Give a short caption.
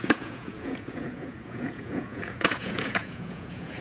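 Skateboard wheels rolling on concrete, broken by repeated sharp clacks of the board popping and landing.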